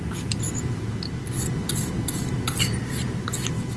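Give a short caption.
Paintbrush bristles brushing gesso across a masonite board.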